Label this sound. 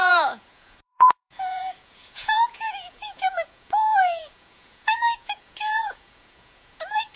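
voice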